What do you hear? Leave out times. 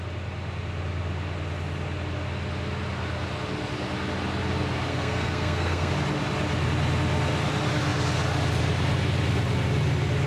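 Diesel-hauled passenger train approaching and passing close by.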